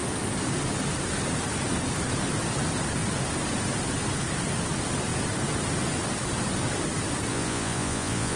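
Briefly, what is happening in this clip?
Small waterfall cascading over boulders into a pool: a steady, even rush of falling and splashing water.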